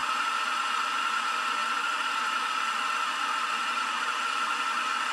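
Handheld gas blowtorch flame burning with a steady hiss, heating a brass transition elbow on copper pipe to solder the joint.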